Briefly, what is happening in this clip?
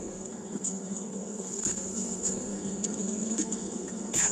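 Toyota MR2 Spyder's mid-mounted four-cylinder engine and tyres giving a low, steady drone while the car rolls slowly at about 10 to 14 mph, under a steady high-pitched buzz. A few sharp knocks stand out.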